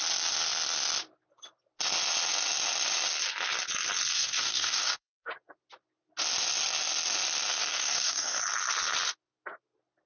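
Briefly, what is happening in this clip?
MIG welder crackling as it lays welds on steel tube, in separate passes with silences between.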